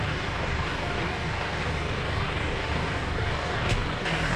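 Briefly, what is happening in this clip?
Large farm tractor's diesel engine running steadily at idle.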